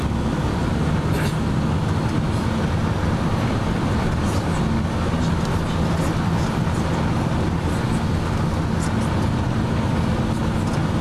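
Steady low rumble of a moving vehicle heard from inside: engine and road noise running evenly at cruising speed.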